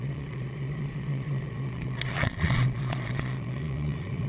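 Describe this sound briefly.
Robinson R44 Raven II helicopter running, its six-cylinder Lycoming engine and main rotor making a steady drone heard from inside the cabin.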